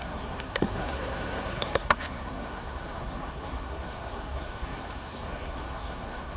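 Outdoor field recording with a steady low rumble. A few sharp clicks or knocks come about a half to two seconds in, and a brief higher-pitched sound comes near the end.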